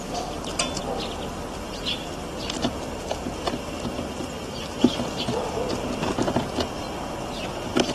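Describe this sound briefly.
Irregular light taps and clicks of birds pecking and landing at a bird feeder, with a few short, high chirps.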